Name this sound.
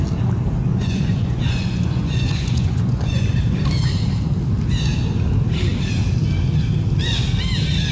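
animal call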